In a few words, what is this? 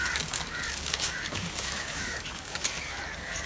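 birds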